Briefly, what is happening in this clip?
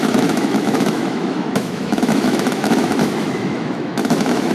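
Mascletà fireworks by Pirotecnia Carlos Caballer: a dense, continuous barrage of firecrackers going off in rapid succession. Several whistling fireworks glide down in pitch over the crackle.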